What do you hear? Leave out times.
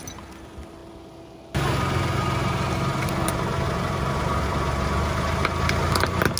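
Sunflower seeds in their shells cracking and crunching under a slowly rolling car tyre, as irregular clusters of sharp crackles. The car's engine runs steadily underneath.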